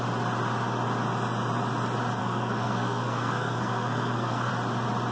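Airbrush spraying paint thinned 50/50 with alcohol at about 60 psi: a steady hiss of air over a constant low hum.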